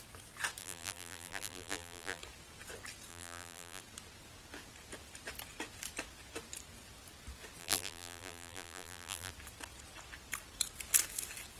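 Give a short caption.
Crispy breaded fried chicken being bitten, chewed and torn apart by hand: a run of sharp crackles and crunches as the fried coating breaks.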